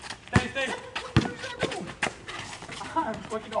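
A basketball dribbled on a concrete driveway: a handful of sharp bounces, unevenly spaced, with players' voices in the background and an exclaimed "oh, my" at the end.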